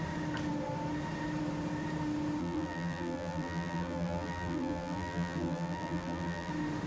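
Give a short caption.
Weiler S340 skidder's diesel engine and drivetrain running steadily while it drags a grapple load of logs: a constant low drone with a high whine above it that wavers slightly in pitch.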